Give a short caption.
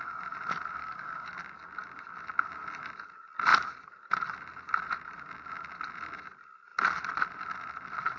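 Mountain bike riding fast down a rocky gravel trail, heard through a handlebar-mounted camera: a steady rattling rush of tyres on loose stones and the bike shaking, with sharp knocks as the wheels hit rocks and bumps.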